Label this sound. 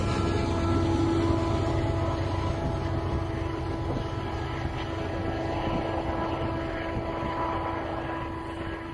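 freight train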